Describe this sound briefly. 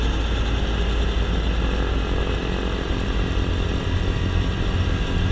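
Kubota B2650 compact tractor's diesel engine running with its front-mounted snowblower spinning.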